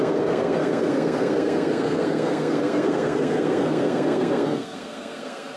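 Propane forge burner running with a steady rushing noise, tuned to an even burn for forging heat. A little under five seconds in it cuts off suddenly as the forge is shut off, leaving a much fainter hiss.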